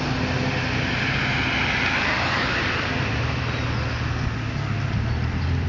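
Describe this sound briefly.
Slow-moving road vehicles, a pickup truck, a car and a motorcycle among them, with their engines running at low speed.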